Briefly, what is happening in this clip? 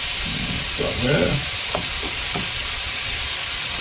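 Raw diced chicken sizzling steadily on the preheated non-stick plates of a Tefal Optigrill Elite contact grill.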